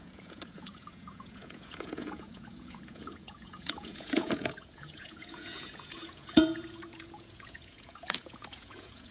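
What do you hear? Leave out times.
A 1975 American Standard Cadet toilet flushing a bowl loaded with wood ash.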